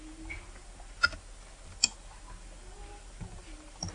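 Two faint computer mouse clicks, about 1.2 s and 2 s in, over a low steady hum.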